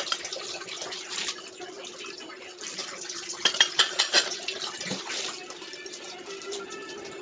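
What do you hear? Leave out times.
Plates, a bowl and metal spoons clattering and clinking against each other in a plastic basin of water as dishes are washed by hand, with water splashing. The clinks are irregular, with a steady low hum underneath.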